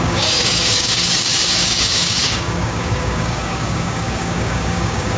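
A Doosan NHP5000 horizontal machining center gives a sharp hissing blast of compressed air, starting about half a second in and cutting off suddenly about two seconds later. The machine's steady low hum runs underneath.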